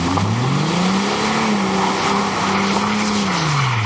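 Car engine revving hard with its wheels spinning through mud, over a steady hiss of spinning tyres and spraying mud. The engine note climbs over the first second and a half, holds high, and drops away near the end.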